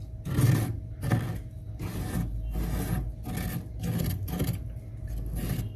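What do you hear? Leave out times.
Thick freezer frost being scratched and dug at by fingertips.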